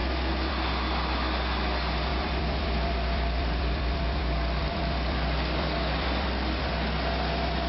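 ABG Ingersoll Rand ECM 350 crawler drill rig running steadily: a deep, even drone under a broad hiss, with no change in pace.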